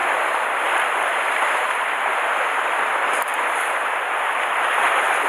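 Sea waves washing steadily against shore rocks, a continuous hiss of surf.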